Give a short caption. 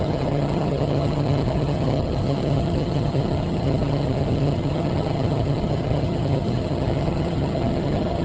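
1956 Cessna 172's Continental O-300 six-cylinder engine, heard inside the cabin, running steadily at low power through the approach and touchdown of a soft-field landing on a grass strip.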